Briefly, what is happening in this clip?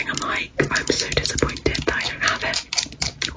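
Whispering close to the microphone, broken by many small sharp taps and clicks of long fingernails on a clear plastic pump bottle.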